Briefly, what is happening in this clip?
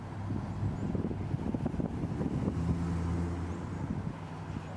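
Roadside vehicle noise: a low, steady engine hum.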